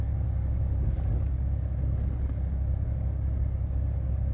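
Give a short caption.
Volvo VNL780 semi-truck's diesel engine running steadily at highway cruise, a deep even drone with road noise as heard from the cab. A few brief clicks or knocks sound now and then over it.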